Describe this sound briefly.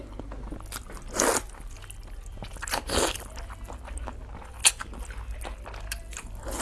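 A person slurping noodles and chewing.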